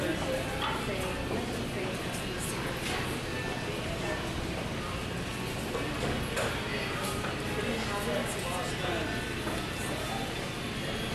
University of Colorado Boulder, University Memorial Center - Morning Daze
CO, USA, 4 February 2013